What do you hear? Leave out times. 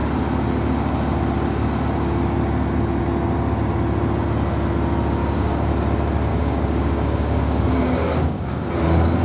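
Engine of a double-press hay baler running steadily, its note changing a few times as the load shifts.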